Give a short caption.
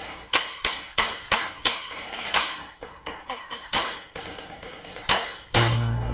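Snare drum part played with drumsticks: rapid rolls broken by sharp accented strokes.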